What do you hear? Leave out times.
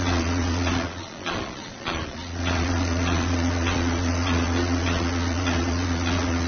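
Vibratory bowl feeder buzzing with a deep, steady hum as it shakes a bowl of plastic swabs.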